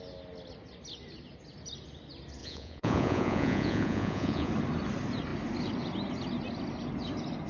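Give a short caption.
Outdoor ambience with small birds chirping repeatedly in the background.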